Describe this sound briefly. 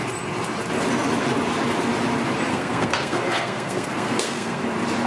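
Busy bakery noise: a steady machine rumble and hum, with scattered knocks and clatter as bread is loaded into the oven, and voices in the background.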